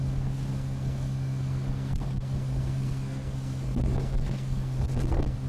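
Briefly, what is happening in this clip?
A 50 HP Mercury CommandThrust (Bigfoot) four-stroke outboard running at speed with one steady, unchanging drone, over wind on the microphone and water rushing past the hull.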